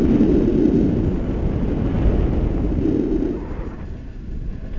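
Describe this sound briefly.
Wind buffeting the camera microphone in paraglider flight.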